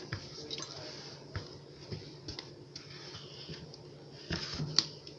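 Plastic cap being worked onto a white plastic drink container: scattered small clicks and knocks, with one sharper click about five seconds in.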